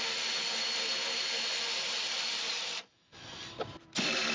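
Milwaukee cordless electric ratchet running on a 10 mm bolt to loosen it: a steady motor whir with a thin high whine for about three seconds. It stops, then starts again near the end.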